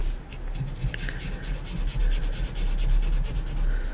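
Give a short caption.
Graphite pencil shading on a Zentangle paper tile: a faint, scratchy rubbing of pencil lead on paper.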